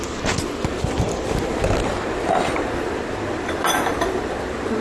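Takeaway food containers being handled and set down: scattered knocks and light clinks, the sharpest about two and a half and four seconds in.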